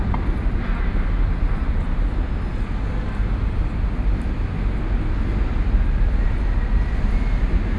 Footsteps, The distant sound of construction sites, Traffic Sound, Binaural recording, Zoom H6+ Soundman OKM II